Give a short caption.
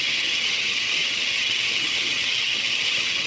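Countertop blender with a glass jar switched on and running steadily at speed, grinding dried guaje seeds in broth into a purée. It gives a loud, even motor whine.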